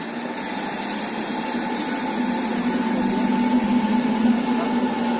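Electric multiple unit pulling out slowly, a steady mechanical hum from its traction and auxiliary equipment with a low drone that swells louder midway as the powered car passes.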